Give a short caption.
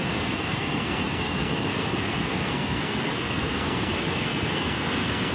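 Steady rushing of heavy water, a dense, unbroken hiss and rumble that does not change.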